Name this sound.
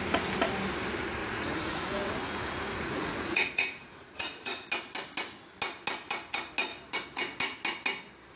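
hammer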